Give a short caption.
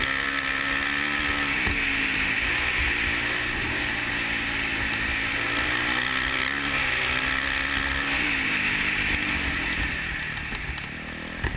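Kawasaki KLX450 dirt bike's single-cylinder four-stroke engine running under load on sand, its revs rising and falling repeatedly as the throttle is worked.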